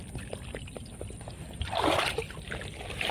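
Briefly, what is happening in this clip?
Shallow swamp water splashing and sloshing in scattered short bursts as a sunken fishing set line is hauled up with a swamp eel hooked on it. A faint steady high whine runs under it.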